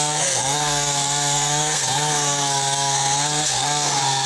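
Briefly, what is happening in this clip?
Two-stroke chainsaw cutting a log.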